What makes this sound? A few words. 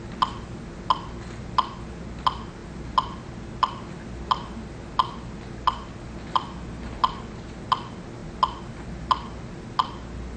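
click track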